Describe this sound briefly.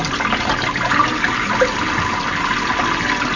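Kitchen tap running steadily, its stream splashing onto raw chicken pieces and into a stainless steel sink as hands rinse the meat.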